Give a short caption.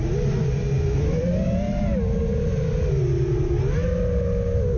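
FPV quadcopter's electric motors and propellers heard from the on-board camera: a loud whine that keeps rising and falling with the throttle, over heavy prop wash and wind rush.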